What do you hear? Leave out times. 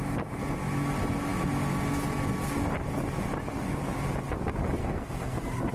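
Speedboat engines running steadily, with wind and water noise.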